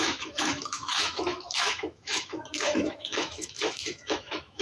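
Water splashing and sloshing in quick, irregular bursts, several a second.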